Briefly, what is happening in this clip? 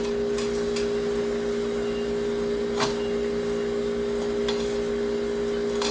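A steady hum holding two low tones without change, with a few faint, scattered clicks and scrapes from a fillet knife cutting along a bass's spine and ribs on a cutting board.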